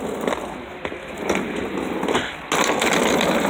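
Hard-shell suitcase's wheels rolling and clattering over concrete, getting louder about two-thirds of the way in.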